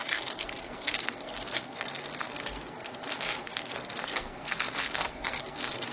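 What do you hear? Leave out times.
Clear cellophane wrapper crinkling and crackling without pause as hands peel it off a roll of washi tape.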